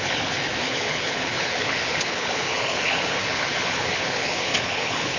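Steady cabin noise of a car driving slowly, heard from inside: engine, tyres and ventilation blended into an even hiss, with two faint clicks.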